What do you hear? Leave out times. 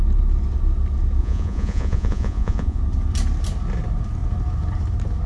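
Fishing boat's engine rumbling steadily, heard from inside the wheelhouse.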